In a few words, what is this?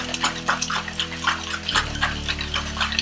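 cocktail shaker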